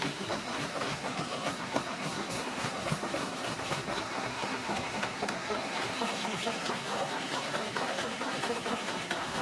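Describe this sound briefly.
Mechanical power hammer running and pounding with rapid, even blows over a steady machine hum, as a red-hot steel blank is forged between its dies.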